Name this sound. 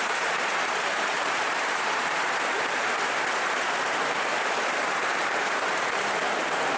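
applause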